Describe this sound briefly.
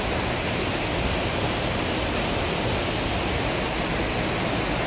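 Mountain stream running over rocky cascades: a steady, even rush of water.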